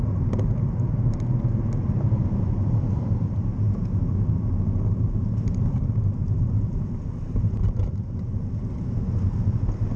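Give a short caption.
Steady low rumble of wind and road noise at a bicycle-mounted camera's microphone while riding in city traffic.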